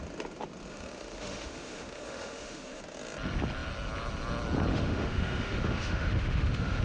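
Mountain bike riding along a dirt forest trail, with scattered clicks and rattles from the bike. About three and a half seconds in, as the trail opens out and the bike speeds up, wind buffeting the microphone sets in as a loud low rumble that keeps growing.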